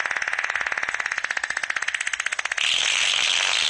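A fast buzzing rattle of even pulses, then about three seconds in a louder steady hiss takes over.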